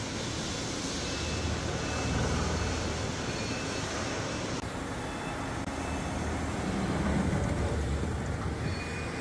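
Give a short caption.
Loud, steady machine-shop noise from CNC machining centres milling forged steel truck front-axle I-beams: a continuous whir and hiss, with low rumbles swelling a few times and a couple of short high-pitched tones.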